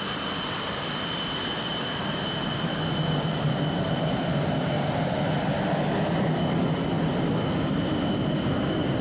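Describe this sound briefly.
Twin jet engines of F/A-18 Hornet fighters taxiing: a steady high-pitched turbine whine over a broad rush of exhaust.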